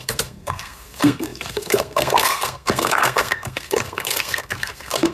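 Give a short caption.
Pink slime squeezed, pressed and stretched by hand, giving an irregular run of sticky clicks and crackles.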